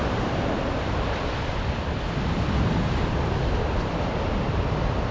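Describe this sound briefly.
Ocean surf breaking on the beach, with wind buffeting the microphone: a steady, loud rush of noise heaviest in the low end.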